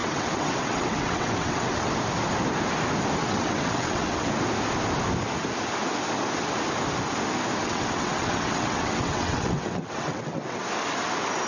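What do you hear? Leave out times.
Water gushing at high pressure from a sheared fire hydrant.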